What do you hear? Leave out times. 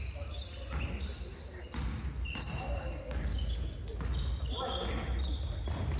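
Basketball game play: a basketball bouncing on a wooden gym floor as it is dribbled up court, with irregular knocks and players' shouts.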